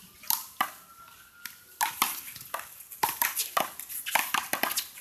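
American handball rally: a string of sharp smacks as gloved hands strike the small rubber ball and it hits the wall and the concrete court. The smacks come thick and fast from about two seconds in.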